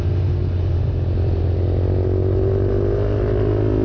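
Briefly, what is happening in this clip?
Small motorcycle engine heard from on board, revving up and easing off several times as it accelerates and slows for corners. Heavy wind rumble on the microphone runs underneath.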